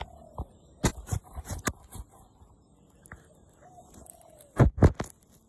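Long-tailed macaque handling and biting a smartphone, heard through the phone's own microphone: scattered clicks and knocks of teeth and fingers on the phone, with a cluster of loud thumps about four and a half seconds in. Two faint short calls that dip in pitch at their ends come once near the start and again about three and a half seconds in.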